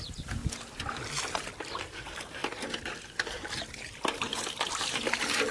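Shallow muddy water splashing and trickling as a plastic basket is swept through it and lifted, water draining out through the basket's mesh, with irregular sharp splashes throughout.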